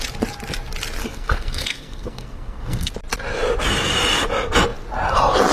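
Close-miked eating of a big, fatty fish head: wet mouth sounds of chewing and sucking with sharp clicks, growing louder and noisier from about three seconds in.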